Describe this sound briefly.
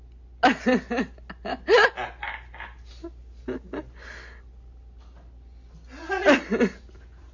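Short bursts of laughter and voices over a steady low hum.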